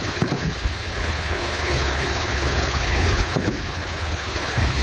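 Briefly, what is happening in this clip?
Fireworks display going off.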